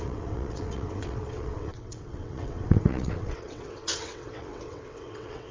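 A spoon working cooked fruit pulp in a stainless-steel mesh sieve, with a few sharp clicks of the spoon against the sieve and a dull thump about two and a half seconds in.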